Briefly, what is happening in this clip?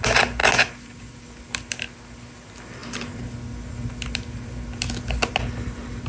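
Hand screwdriver driving screws into T-nuts through a leather knife sheath: faint small clicks and scrapes of metal on metal and leather.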